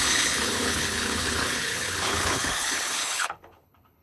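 Milwaukee M18 cordless drill running steadily with a hole saw, cutting up through the soffit of a roof eave. It cuts off abruptly about three and a half seconds in.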